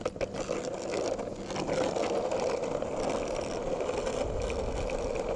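Skateboard wheels rolling over pavement, a steady roar, with a few sharp clicks near the start.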